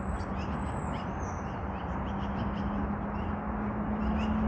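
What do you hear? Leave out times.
Yellow-billed magpies calling, short calls repeated again and again, over a steady background hiss.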